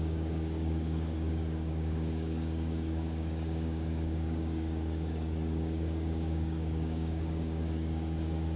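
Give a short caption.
Piston engine and propeller of a high-wing light aircraft running steadily in level flight, heard from inside the cabin as a loud, unchanging low hum.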